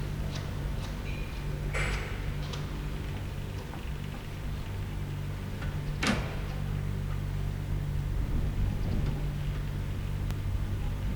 Feldberg - cable car
sounds of moving cable cars arriving and departing the station at the top of the hill. hum of the machinery and moving cables. although recorded on open space it sounds as if was recorded in a big hall.
Feldberg, Germany, 10 September 2014